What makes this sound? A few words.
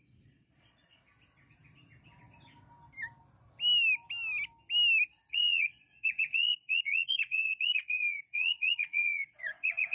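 songbird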